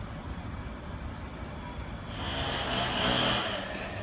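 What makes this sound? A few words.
vehicle engine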